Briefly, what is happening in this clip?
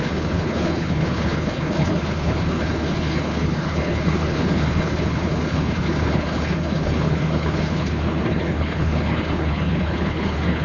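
Steady cabin drone of the Grumman G-1 (Gulfstream I) research aircraft's twin turboprop engines in level flight: a constant low rumble with a fixed whine above it.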